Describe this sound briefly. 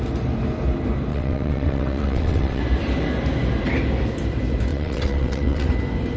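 Passenger train running, heard from inside the carriage: a steady low rumble of wheels on the track.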